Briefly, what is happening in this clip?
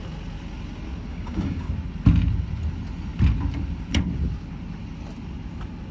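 Low steady rumble of the tow truck's 6.6-litre Duramax diesel idling, with a few sharp clicks and knocks scattered through it.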